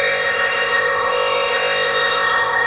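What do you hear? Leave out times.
Emergency Alert System style attention tone: a loud, steady chord of several pitches held unchanged, with no rise or fall.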